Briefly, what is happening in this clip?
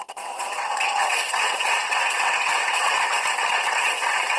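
Small quadcopter's rotors whirring steadily as it hovers with a pole balanced on top.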